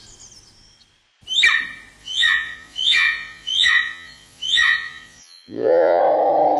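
A Harris's hawk gives five short screeching calls about two-thirds of a second apart, each dropping in pitch. Near the end, a Eurasian lynx starts a long, low call.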